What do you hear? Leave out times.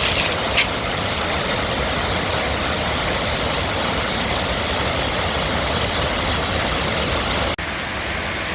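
River rapids rushing over rocks, a steady full hiss of water.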